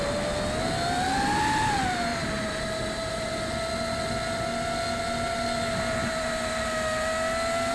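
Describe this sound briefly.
Brushless motors and propellers of a Martian 2 FPV quadcopter whining, heard through its onboard action camera's microphone with a rushing noise of air beneath.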